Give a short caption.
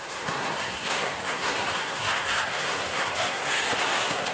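Intermodal freight cars rolling past: a steady rumble of steel wheels on rail, with rapid clicking as the wheels pass over the rail joints.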